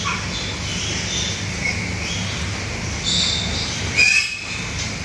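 Pig barn ambience: a steady low hum under scattered short, high-pitched chirps and squeaks, with a louder squeal about four seconds in.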